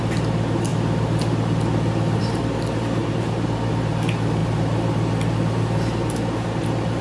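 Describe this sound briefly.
A steady low hum, with scattered faint clicks.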